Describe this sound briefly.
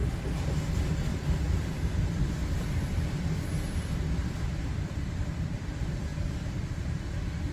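Freight train of autorack cars rolling through a level crossing, a steady low rumble of wheels on rail heard from inside a car.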